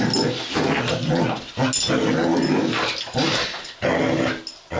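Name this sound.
dog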